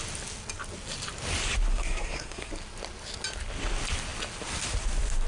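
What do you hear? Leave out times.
A metal fork clinking and scraping against a plate of fried rice.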